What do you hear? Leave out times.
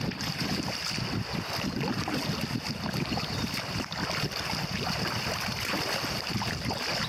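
River water rushing and lapping against a kayak's hull on a rippling current, with wind buffeting the microphone and a steady high-pitched hiss underneath.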